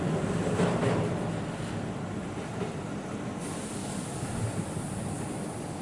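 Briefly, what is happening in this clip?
Tobu 8000-series two-car electric train running on the track.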